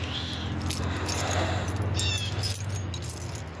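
A large bunch of metal keys on a key ring jangling and clinking as they are turned over in the hand to find the right key, over a low steady hum.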